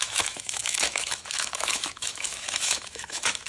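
Wax-paper wrapper of a 1989 Topps trading-card pack crinkling and tearing as it is pulled open by hand. It makes a dense run of crackles that stops shortly before the end.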